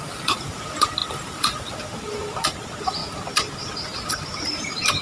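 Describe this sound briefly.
Brittle shell of a dry tamarind pod being cracked and peeled by hand: an irregular series of sharp little snaps, about ten in all, with near silence between them.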